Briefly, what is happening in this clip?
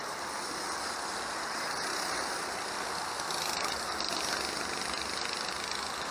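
Go-kart engines running on a racing circuit, a steady mechanical noise with no clear pitch.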